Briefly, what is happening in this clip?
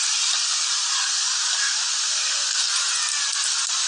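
A hawfinch cracking sunflower seeds on a feeder tray: irregular sharp clicks and cracks from its bill, several in quick succession at times.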